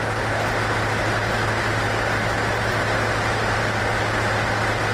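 Steady running noise inside a train car: a constant low hum under an even rushing sound, without change.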